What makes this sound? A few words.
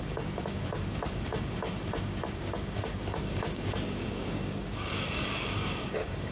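brush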